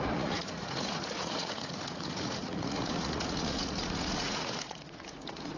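Plastic fish bags and packing being handled, rustling and crinkling with many small irregular crackles over a low steady hum.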